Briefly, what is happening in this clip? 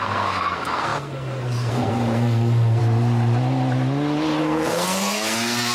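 Mk2 Ford Escort being driven hard on a tight course: the engine holds a steady note.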